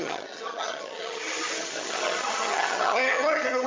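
Indistinct voices of people talking in a room, with a steady high hiss from about a second in to about three seconds.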